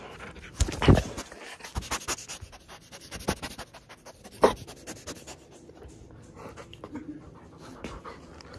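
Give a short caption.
A Barbet dog panting close by.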